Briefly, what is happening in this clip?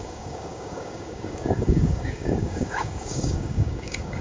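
Wind buffeting the microphone in low, irregular gusts.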